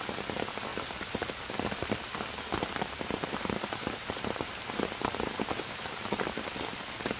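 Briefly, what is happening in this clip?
Heavy rain falling steadily, a dense even hiss made of countless small drop impacts on wet stone and foliage.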